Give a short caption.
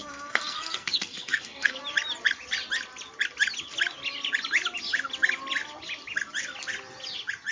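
A white pet duck's short calls and chirps while being hand-fed roti.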